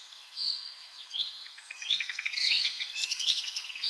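Birds singing: short rising chirps repeated about once a second, with a dense run of quick stuttering notes in the second half.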